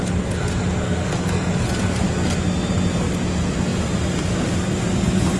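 Two parked electric trains, a 610 series and a 7700 series, humming steadily with their onboard equipment running, with a steady low tone throughout. A few faint clicks are scattered through it.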